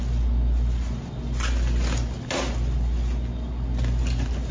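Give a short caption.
Thin plastic freezer bags rustling as they are pulled off a roll and torn off one by one, with a few sharp snaps, over a steady low hum.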